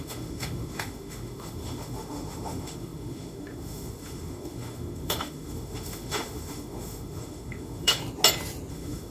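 Knife sawing through a wrap on a plate: soft, continuous rubbing and scraping strokes with a few sharp clicks. The loudest are a pair of clicks about eight seconds in.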